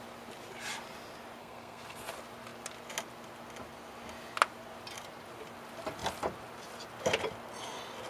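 Scattered clicks and knocks of hand tools on metal under a Datsun B210 as the differential is being unbolted, with one sharp click about halfway through and a quick cluster of knocks in the second half.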